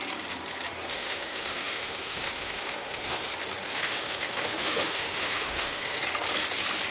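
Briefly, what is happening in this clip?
Shark Navigator upright vacuum running at full suction over the edge of a pink shag rug, with a steady motor whine under a loud rushing hiss and the crackle of debris being sucked up. The level dips briefly a few times as the vacuum is moved.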